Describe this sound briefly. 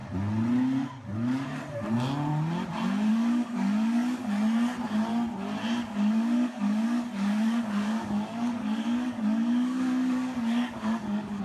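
Volvo S40 rally car doing donuts.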